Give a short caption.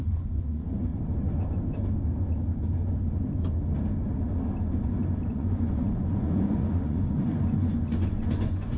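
Passenger train carriage running at speed on the rails, heard from inside: a steady low rumble with scattered clicks from the wheels over rail joints.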